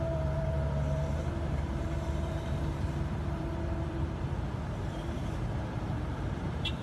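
Diesel engines of a HAMM 3410 road roller and a Kobelco tracked excavator running steadily, a deep drone with a few steady tones that fade out about four seconds in.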